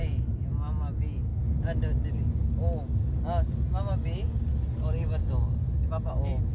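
Steady low rumble of a moving car heard inside the cabin, with people talking over it.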